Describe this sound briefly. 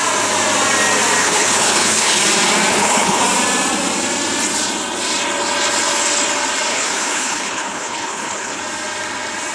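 Hughes 500 helicopter in flight: a steady high whine and rotor noise whose tone sweeps and swirls up and down as it moves about in the air.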